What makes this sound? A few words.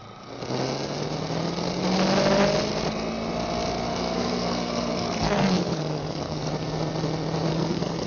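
motorcycle engine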